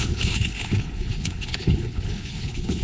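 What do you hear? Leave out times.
Wind buffeting the microphone over a choppy sea.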